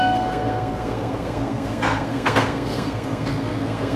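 Room tone in a meeting room: a steady low hum runs throughout. A brief high pitched squeak-like tone sounds at the start and fades within about a second, and two short rustles come about two seconds in.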